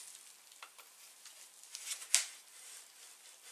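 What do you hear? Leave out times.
Handling noises from a bicycle saddle on its seatpost being turned in the hands: short rustles and light clicks.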